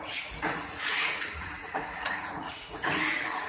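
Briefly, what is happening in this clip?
Automatic standing-pouch packing machine running: continuous mechanical clatter under a steady high hiss.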